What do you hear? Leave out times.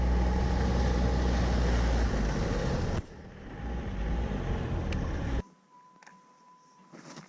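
Ski-Doo Skandic 900 ACE snowmobile running under way.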